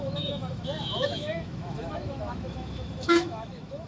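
Vehicle horns in street traffic under people talking close by: a held horn tone about a second in, then a short, loud toot near the three-second mark.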